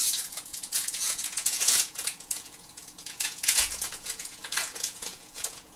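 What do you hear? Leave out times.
Hockey trading cards handled and flipped through by hand.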